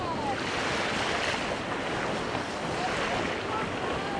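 Steady wind on the microphone and small waves washing along the shore. The hiss swells twice, with a few short, faint gliding calls over it.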